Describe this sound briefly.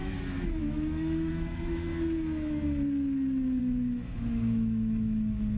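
Kawasaki ZX-6R sportbike's inline-four engine heard onboard at track speed, with wind noise underneath.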